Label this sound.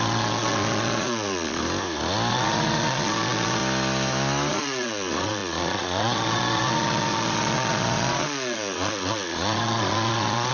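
chainsaw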